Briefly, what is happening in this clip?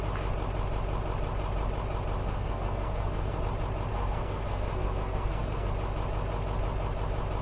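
Vehicle engine running steadily at an even speed with a rapid firing beat.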